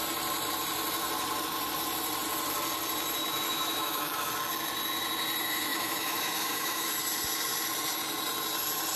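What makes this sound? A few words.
band saw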